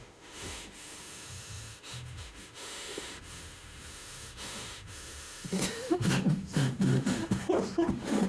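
A long drag on a vape with a rebuildable atomizer: a steady hiss of air drawn through the device, then, about five and a half seconds in, a run of coughing.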